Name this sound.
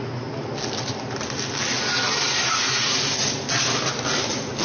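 microwave door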